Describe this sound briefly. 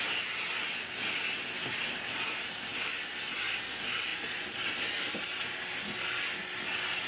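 Vacuum cleaner with a cow-shaped nozzle on a corrugated hose, sucking sanding dust off a wooden workbench.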